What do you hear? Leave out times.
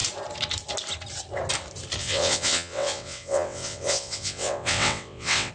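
Thin metal foil sheets and plastic film crinkling and clicking as they are handled, with brief squeaky tones here and there between the crackles.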